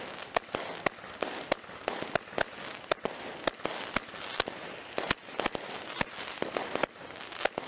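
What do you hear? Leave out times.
A consumer fireworks cake (multi-shot battery) firing.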